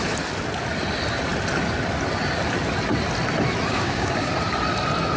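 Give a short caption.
Creek water running and splashing over rocks as a 1/6-scale Axial SCX6 Honcho RC crawler drives through it, its electric motor and gears whining faintly at times. A few sharp knocks sound as the truck clambers over the rocks.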